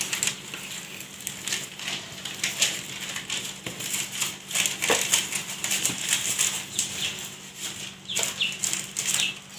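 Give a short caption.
Clothes and their plastic wrapping rustling as garments are handled out of a cardboard box.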